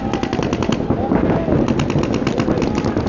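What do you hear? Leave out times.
Paintball markers firing in long, very fast strings during a match.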